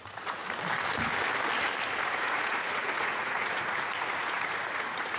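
Audience applauding: the clapping starts suddenly, swells within about a second, then slowly dies down.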